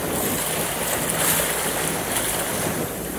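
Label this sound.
boat wake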